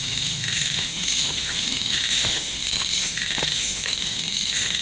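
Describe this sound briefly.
Frogs calling.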